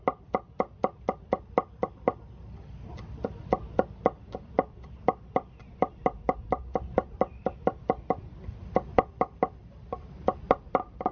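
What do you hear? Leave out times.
Cleaver chopping garlic on a wooden cutting board. First come single, spaced knocks.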